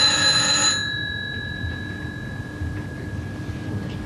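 Telephone bell ringing: one ring stops about a second in and its tone dies away slowly, then the next ring starts right at the end.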